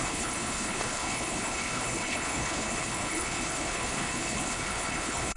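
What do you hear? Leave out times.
Steady whir and hum of a running SGI O2 workstation's cooling fan, with a few faint steady whine tones.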